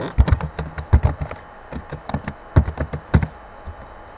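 Computer keyboard typing: a password being keyed in, an irregular run of key clicks with a few heavier strokes.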